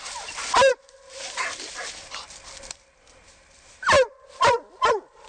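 Dog barking at a hole in a tree trunk: one bark about half a second in, rustling noise, then four quick barks near the end, each falling in pitch.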